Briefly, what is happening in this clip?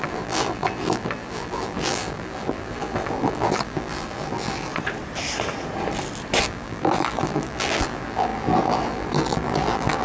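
Fingernails picking at and peeling packing tape off a cardboard box: irregular scratches, clicks and short tearing sounds.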